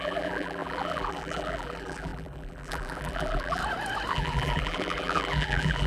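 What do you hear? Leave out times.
Electric drivetrain of an RC rock crawler: its 55-turn brushed motor and gears whining, the pitch rising and falling with the throttle.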